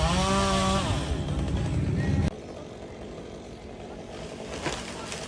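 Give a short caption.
Two-stroke chainsaw cutting through a palm trunk.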